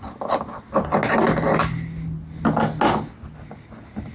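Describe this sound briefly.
A T-handle hex wrench turning out the screws of a DeWalt DW735 thickness planer's plastic top cover, heard as scattered light clicks and scrapes of metal on plastic.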